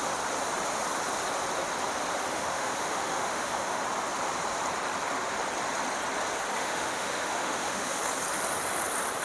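A mountain waterfall and its stream: water rushing in an even, unbroken wash that holds one level throughout.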